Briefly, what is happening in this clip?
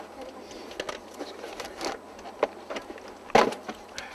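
Scattered clicks, taps and rustles of a gloved hand working at a car's wheel-arch liner.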